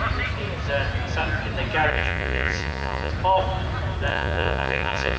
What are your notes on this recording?
British Motorcycle Grand Prix 2005 ... free practice two ... part one ... the 990cc era ... one point stereo mic to minidisk ...